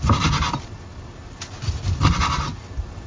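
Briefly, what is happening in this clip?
Kitchen knife slicing through a sausage gimbap roll (seaweed-wrapped rice) on a wooden cutting board.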